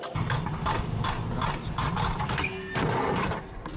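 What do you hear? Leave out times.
Alpine coaster sled running down its metal track.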